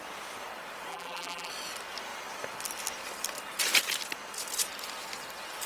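Distant BR 50 steam locomotive working a train, heard as a steady rushing noise. About four seconds in comes a short, loud cluster of sharp crackles and clicks.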